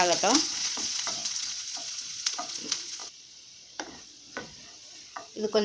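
Cumin seeds, ginger and garlic sizzling in hot oil in a non-stick pan, stirred with a wooden spatula that clicks and scrapes against the pan. The sizzle drops away suddenly about two and a half seconds in, leaving a few scattered clicks.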